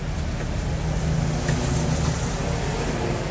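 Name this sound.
traffic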